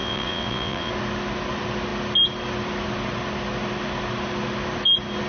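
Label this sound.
fire alarm panel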